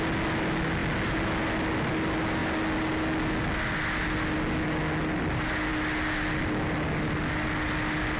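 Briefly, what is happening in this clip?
Air rushing over the onboard camera microphone of an RC glider in flight.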